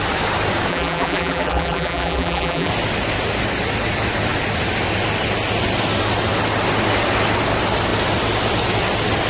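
Steady rushing of a small mountain stream running over rocks.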